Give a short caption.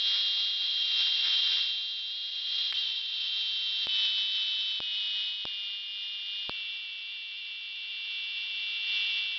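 Demodulated audio from a software-defined radio in narrowband FM mode: a cluster of steady high tones over hiss. With each sharp click the tones step down in pitch as the receiver's bandwidth setting is changed.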